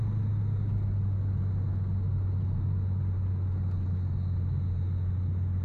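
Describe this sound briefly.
Ford Focus XR5 Turbo's turbocharged 2.5-litre five-cylinder engine, breathing through a 3-inch custom intake, heard from inside the cabin.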